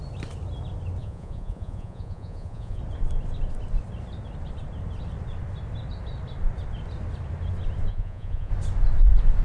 W Alamar Ave, Santa Barbara, CA, USA - Oak Park
Taken outside in Oak Park using a zoom H4n recorder. Birds can be heard from a distance in the background, as well as leaves rustling from people walking by.